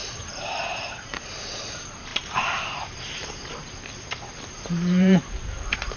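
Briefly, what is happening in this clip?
Steady high chirring of night insects, with scattered faint clicks and crunching from someone eating small whole crabs with a spoon and fingers.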